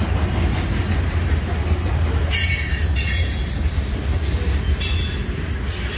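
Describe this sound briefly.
Loaded covered hopper cars of a freight sand train rolling past close by: a steady heavy rumble of steel wheels on the rails, with high-pitched wheel noise coming and going several times.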